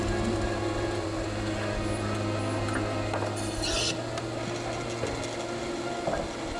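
Roller-head forming machine running with a steady hum while its spinning roller head rubs and scrapes wet clay in a bowl mould, with a short hiss about three and a half seconds in.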